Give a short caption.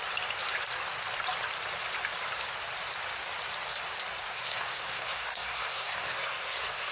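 Underwater reef ambience picked up by a dive camera: a steady crackle of many scattered sharp clicks over a hiss, with a thin steady high tone running through it.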